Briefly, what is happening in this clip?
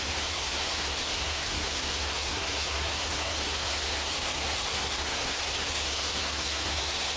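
A steady, even hiss with a low hum underneath, unchanging throughout, with no distinct calls or knocks.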